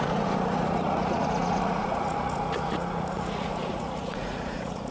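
A road vehicle fading away into the distance, a steady low hum sinking slowly in level, with a few faint clicks.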